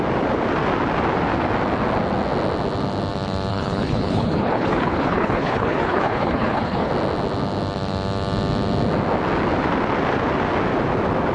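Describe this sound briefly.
Ohlsson & Rice Compact III two-stroke gasoline engine of a radio-controlled airplane running steadily in flight and driving its propeller, under heavy wind rush on a wingtip-mounted camera's microphone.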